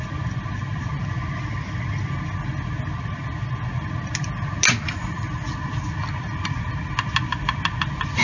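Small screwdriver working a pivot screw on clarinet upper-joint keywork, over a steady low hum: one sharp click about five seconds in, then a run of quick light ticks near the end.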